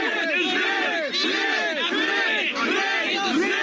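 A crowd of men shouting loudly all at once, many voices overlapping without a break.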